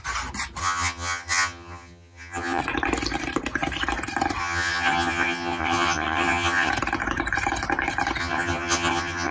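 Blowing through a straw into a bowl of soapy paint and water, with a steady rapid bubbling gurgle. The bubbling starts about two seconds in, after a quieter pause with a few small clicks.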